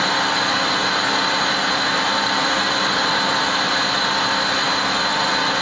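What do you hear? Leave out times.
Citizen A20 VII Swiss-type CNC lathe cutting a thread with its thread-whirling attachment, coolant spraying over the work: a steady hiss with a high whine.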